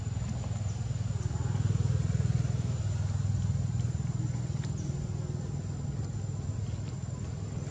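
Low, steady engine rumble of a motor vehicle, swelling about two seconds in and easing off again. A thin, steady high-pitched whine runs underneath.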